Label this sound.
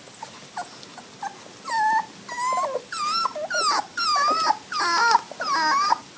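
puppy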